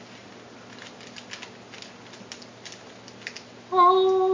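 Candy sprinkles dropped a pinch at a time onto tiny candy donuts in a plastic tray, making light scattered ticks. Near the end a louder, steady pitched tone, like a hum, lasts about a second.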